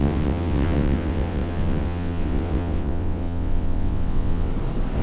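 Wind blowing hard across the microphone on a ship's open deck at sea: a loud, steady low noise that keeps swelling and dipping.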